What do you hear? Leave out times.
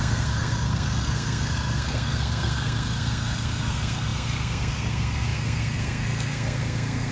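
City street traffic: motor vehicles running and passing.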